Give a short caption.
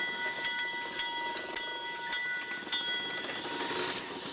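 Alco RS3 diesel locomotive moving past close by, with engine rumble and wheels clattering on the rails.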